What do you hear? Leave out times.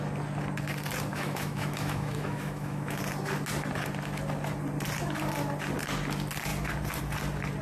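Scissors cutting through a woven plastic rice bag: a run of short, crisp snips, with the bag crinkling as it is handled.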